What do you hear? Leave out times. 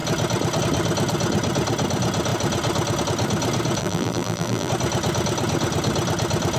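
Small outrigger fishing boat's engine running steadily with a fast, even chugging that does not change.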